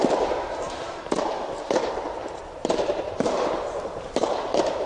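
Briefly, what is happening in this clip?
Soft tennis rally.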